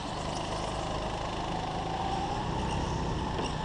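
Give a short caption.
Go-kart engine heard from the driver's seat, its pitch repeatedly rising and falling as the kart accelerates down the straights and lifts for the corners.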